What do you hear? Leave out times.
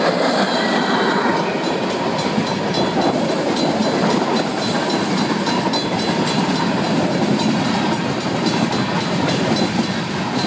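Union Pacific mixed freight train rolling fast through a grade crossing: steady rumble and clatter of freight-car wheels on the rails, with the crossing's Safetran mechanical bell ringing.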